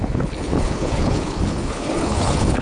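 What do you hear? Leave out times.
Longboard and inline-skate wheels rolling over asphalt, a steady rumble, with wind buffeting the microphone.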